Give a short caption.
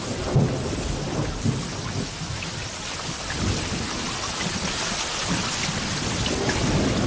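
Thunderstorm.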